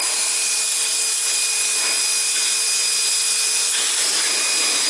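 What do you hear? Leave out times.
A high-speed electric motor running steadily, a high whine over a steady hiss.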